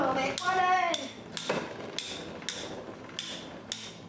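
Two metal-ringed Infinity Nado 3 battle tops spinning in a plastic stadium and repeatedly striking each other: sharp metallic clinks with a short ring, about two a second.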